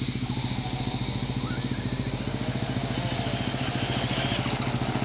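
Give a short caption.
Traxxas Slash electric RC short-course truck driving on a dirt track: its motor whines in several bursts that rise and fall as it accelerates and passes.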